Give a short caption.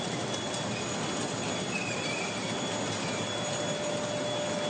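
Industrial cabbage washing and processing machinery running: a steady loud rush of water and motors with several constant high-pitched whines.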